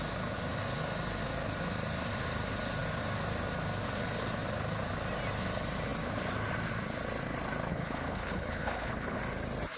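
Airbus H135 trauma helicopter's rotor and twin turbines running loud and steady during takeoff. A thin high whine rises slightly in pitch through the second half.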